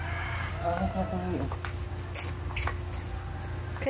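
A faint rooster crows in the first second and a half. A few short scratchy strokes of a stick broom on the ground follow near the middle.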